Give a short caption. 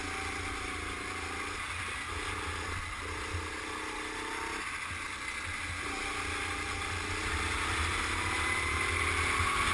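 Rental go-kart engine heard from the driver's helmet camera, climbing in pitch as it accelerates out of each corner and dropping back when the throttle comes off, several times over.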